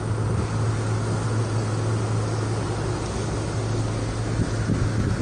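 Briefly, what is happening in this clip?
A steady low engine hum over outdoor background noise.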